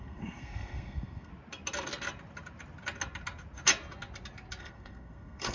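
Scattered light clicks and clinks of a metal awning mounting bracket and its bolts being handled against a roof-rack rail, with one sharper knock about three and a half seconds in.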